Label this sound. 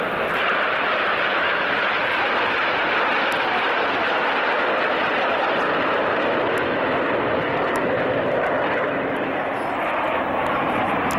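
jet aircraft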